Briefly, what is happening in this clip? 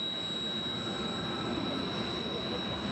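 Twin turbofan engines of Kawasaki T-4 jet trainers running steadily on the ground: a high, steady whine over a broad rushing noise, with no rise in power.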